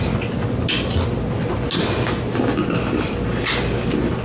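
Mouth noises of eating corn on the cob: a handful of short, sharp wet clicks and smacks as she bites and chews.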